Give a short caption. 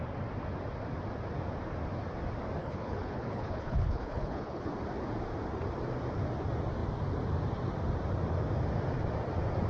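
Steady rush of a fast-flowing upland river tumbling over rocks, growing slightly louder.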